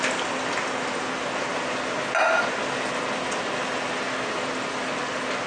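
Chili mixture sizzling steadily in an enamelled cast-iron Dutch oven as canned diced tomatoes are poured in, with a few small clicks and one sharp knock about two seconds in.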